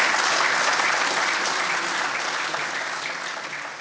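Audience applauding: dense clapping from a seated crowd that slowly dies down.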